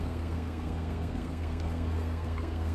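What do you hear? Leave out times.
Thick cream sauce simmering in a frying pan on a gas stove, a steady hiss over a steady low hum.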